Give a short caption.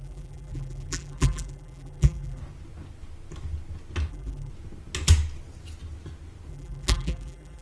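Irregular clicks, scrapes and rustles of hand work inside an opened ATX power supply: a hobby-knife blade scraping at hardened glue on the circuit board and bundled wires being pushed aside.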